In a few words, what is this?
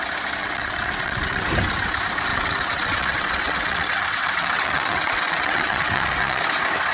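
truck engine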